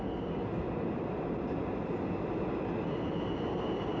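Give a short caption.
R160A-2 subway train pulling into an underground station, a heavy rumble that builds as it comes in.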